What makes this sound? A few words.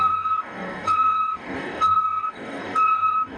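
back-up alarm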